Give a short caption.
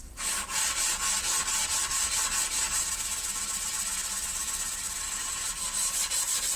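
Abrasive paper on a sanding stick rubbed by hand along a high-speed-steel knife blade in quick, even back-and-forth strokes.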